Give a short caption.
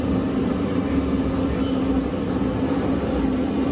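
Electric air pump or blower running with a steady drone and a constant low hum, drawing the air out of a large inflatable fabric installation as it deflates.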